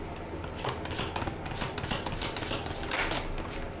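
A deck of divination cards being shuffled and handled: a run of irregular sharp card clicks and short papery rustles, the biggest rustle a little over three seconds in.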